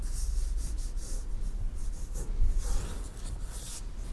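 Felt-tip marker nib scratching across drawing paper in a run of short, quick colouring strokes, filling in skin tone.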